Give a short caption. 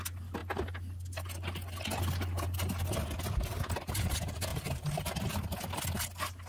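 Scattered clicks, knocks and light plastic rattling as a hardwired ceiling smoke detector is worked off its mounting base.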